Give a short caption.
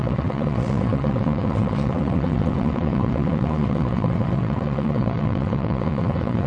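Cummins ISL9 diesel engine of a NABI 40-SFW transit bus running with a steady drone, heard from the rear of the passenger cabin.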